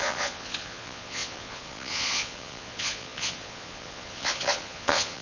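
Soft pastel stick rubbing and scratching on paper in short, separate strokes, faint, with a sharp little tick about four and a half seconds in.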